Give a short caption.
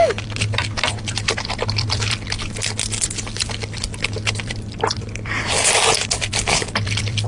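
Close-miked eating of spicy seafood boil: crab shell cracking and crunching, and chewing of sauce-coated crab and octopus. Many sharp crunches in quick succession.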